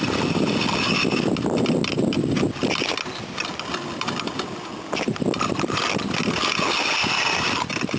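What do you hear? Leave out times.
Fishing reel being cranked under the load of a hooked carp: rapid mechanical clicking that stops and starts several times. The angler says the reel is about to give out.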